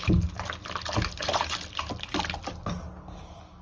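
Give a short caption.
Wire balloon whisk beating a thin liquid batter of water, oil, yogurt and butter in a stainless steel bowl: the liquid sloshes and the wires clink against the metal in uneven strokes.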